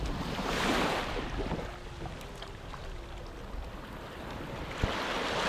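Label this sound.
waves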